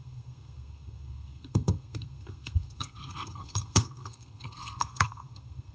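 Hard plastic kit parts knocking and clicking as a small assembled plastic model is handled and turned over, a string of sharp taps and clatter starting about a third of the way in, with the loudest knocks near the middle and near the end.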